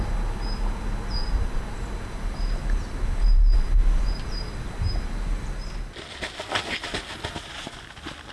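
Outdoor ambience of wind rumbling on the microphone, with short high chirps repeating irregularly about once a second. About six seconds in this cuts to the soft scratchy rustles and clicks of a small dog moving about on the tent's ground sheet.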